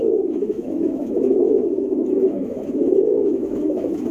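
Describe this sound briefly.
Domestic pigeons cooing over and over, a low warbling coo that barely pauses.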